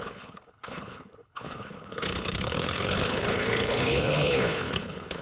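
Stihl FS 100 RX string trimmer's small 4-MIX four-stroke engine being pull-started: two short bursts, then it catches about one and a half seconds in and keeps running. It revs up and drops back about four seconds in, then runs on. This trimmer would not start before its ignition coil was replaced.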